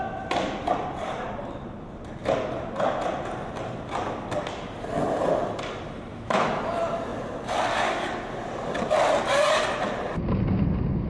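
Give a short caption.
Skateboard on concrete transitions.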